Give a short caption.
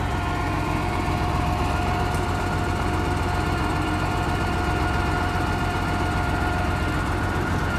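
Truck engine running steadily to drive a truck-mounted hydraulic crane, with a steady whine from the crane's hydraulics as the boom lowers its load.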